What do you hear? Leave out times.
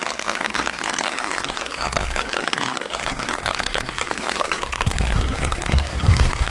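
Rain falling on a fabric umbrella held just above the microphone: a dense, irregular stream of small taps.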